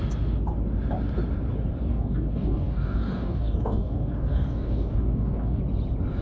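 Wind rumbling steadily on the microphone over open water, with faint bird calls in the distance.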